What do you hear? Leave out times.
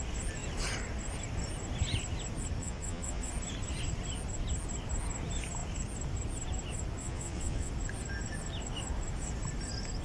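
Outdoor forest ambience.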